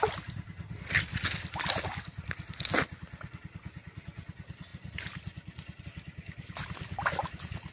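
A hooked fish thrashing and splashing at the surface of a pond, in several short, sharp splashes, the last of them as it is lifted from the water near the end. A steady low pulsing rumble runs underneath.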